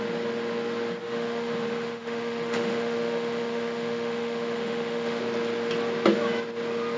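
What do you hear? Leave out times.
Steady low electrical hum under faint handling of wooden pieces.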